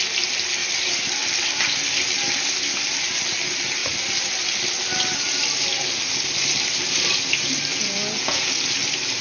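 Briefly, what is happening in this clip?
Flour-coated chicken pieces deep-frying in hot oil in a wok.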